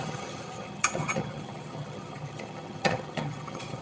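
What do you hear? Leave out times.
Hand screwdriver turning a power-supply mounting screw into a metal computer case: a few small, irregular clicks and ticks.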